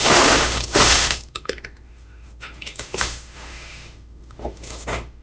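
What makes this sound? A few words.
chewing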